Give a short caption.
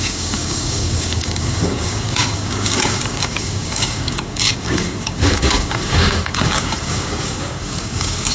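A hard plastic phone case being pried off a phone by hand: slow fiddling with scattered sharp plastic clicks and scrapes, and a few dull knocks.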